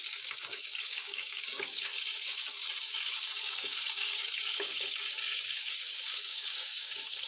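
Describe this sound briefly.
Slices of pork luncheon meat frying in hot oil in a frying pan.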